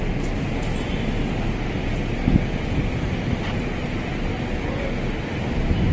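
Street traffic ambience: a steady wash of vehicle noise with wind on the microphone, and one brief short sound about two and a half seconds in.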